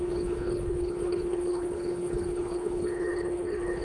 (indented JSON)
{
  "title": "Concrete Plant, Valley Park, Missouri, USA - Concrete Plant",
  "date": "2020-08-27 18:41:00",
  "description": "Recording from on top of Valley Park Meramec Levee of concrete plant. Sounds from soccer fields on other side of levee also heard",
  "latitude": "38.55",
  "longitude": "-90.48",
  "altitude": "124",
  "timezone": "America/Chicago"
}